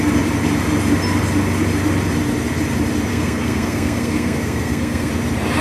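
Engine running steadily at a low pitch. Near the end a higher whine comes in, rising in pitch.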